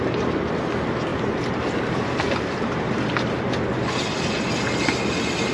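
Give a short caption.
Steady wind on the microphone and water noise aboard a small fishing boat, under a steady low engine hum.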